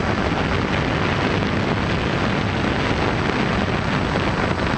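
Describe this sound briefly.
DJI Phantom quadcopter's electric motors and propellers buzzing steadily in flight, heard close up from the camera mounted on the drone, over a rush of air.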